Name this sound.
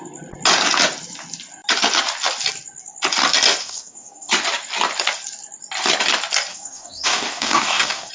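hoe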